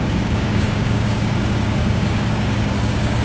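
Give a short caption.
Steady low electrical hum with a hiss under it, unchanging throughout.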